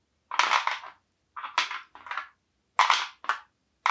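Small toy cubes dropped back into a bowl, clattering against it and against each other: about five rattling drops over three seconds.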